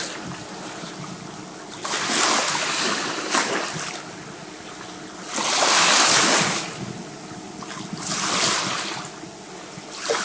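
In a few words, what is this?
waves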